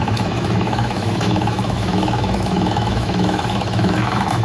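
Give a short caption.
Pasta machine running steadily with an even whirr as noodle dough is rolled through its rollers.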